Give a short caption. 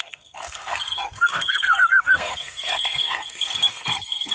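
Dog whining.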